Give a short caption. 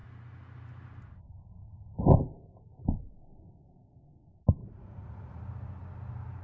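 A 12-gauge shotgun fires a low-velocity (about 217 ft/s) nylon-and-copper less-lethal slug.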